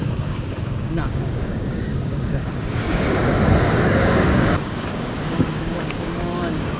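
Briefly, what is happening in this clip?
Shallow surf washing in and breaking around the wader, with wind buffeting the microphone.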